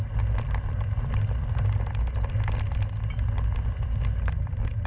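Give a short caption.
Loud, steady wind rumble on the microphone of a camera riding on a gravel bike moving fast, with a fainter hiss of tyres over rough pavement and small scattered clicks.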